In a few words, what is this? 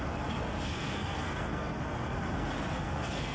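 factory machinery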